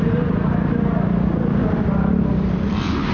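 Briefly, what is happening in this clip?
Dirt bike engine heard from the rider's helmet camera, revving up and falling back again and again as the bike accelerates and shifts around the track. Other dirt bikes' engines mix in around it, over a rough rush of noise.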